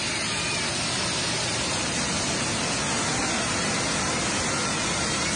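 Flower-pot fountain fireworks spraying sparks with a loud, steady hiss.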